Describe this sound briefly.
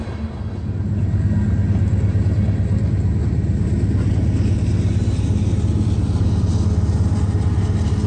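Freight train of loaded canola hopper cars rolling past.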